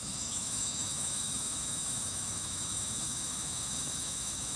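Fire extinguisher discharging: a steady, loud hiss of spray that starts abruptly.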